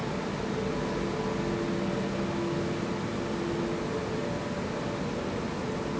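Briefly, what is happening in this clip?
Steady machine hum with several held tones from a stationary Arlanda Express electric train's onboard equipment, mixed with the underground station's ventilation.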